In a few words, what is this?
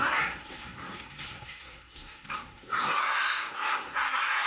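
puppies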